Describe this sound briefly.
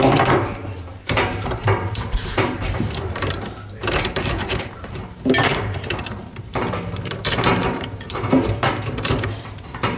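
Pliers gripping and turning the nut of a braided stainless-steel water supply line onto a shut-off valve: irregular metal clicks and scrapes as the jaws bite and reset on the nut, a few louder than the rest.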